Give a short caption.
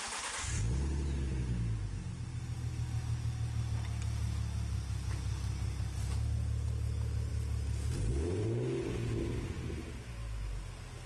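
2013 Ford Mustang's 3.7-litre V6, fitted with BBK shorty headers and a Ford Racing sport exhaust, heard at its quad tailpipes.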